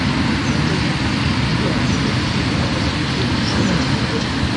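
Steady outdoor background noise: a low rumble of wind on the microphone with a faint hiss above it.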